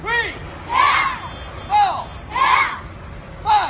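A taekwondo drill in call and response: an instructor's single short called command, three times about a second and a half apart, each answered by a group of children shouting together in unison.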